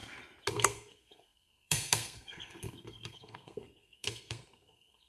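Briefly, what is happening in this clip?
Click-type torque wrench ratcheting and clicking on the bolts of a hydrostatic transmission case, the bolts being checked to torque one after another.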